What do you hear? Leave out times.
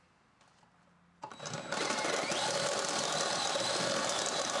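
DeWalt cordless drill with a large step bit, up to 3/4 inch, cutting through the two layers of a metal engine-computer (PCM) housing, with a high wavering whine over the cutting noise.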